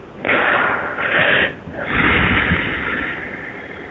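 A woman breathing deeply through the nose close to the microphone: a long breath that swells to a loud sniff about one and a half seconds in, then a second, softer breath that fades out.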